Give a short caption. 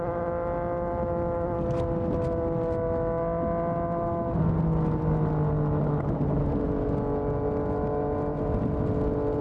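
Yamaha MT-09's inline three-cylinder engine through a Yoshimura R55 slip-on exhaust, running under way at cruising speed.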